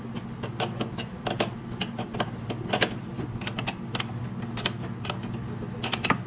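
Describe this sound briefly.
Hand wrench working on the fittings and pins of a snow plow's hydraulic lift cylinder: a run of small irregular metal clicks and clinks.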